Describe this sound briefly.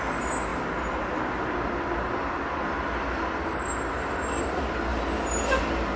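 City driving sound: a steady low rumble of car and tyre noise on the road, with other traffic around.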